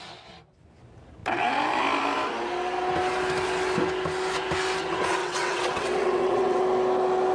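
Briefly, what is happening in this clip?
Cordless drill cutting through a countertop with a 1.5-inch hole saw.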